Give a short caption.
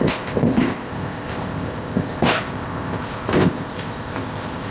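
Kitchen work sounds: irregular knocks, taps and light clatter.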